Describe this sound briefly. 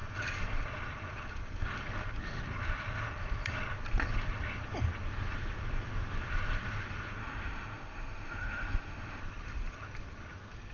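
Lapierre downhill mountain bike descending a dirt trail, heard on an action camera: steady wind rumble on the microphone and tyres rolling over dirt.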